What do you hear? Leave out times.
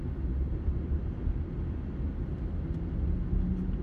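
Steady low rumble of a car driving along a city street, heard from inside the cabin: engine and tyre noise.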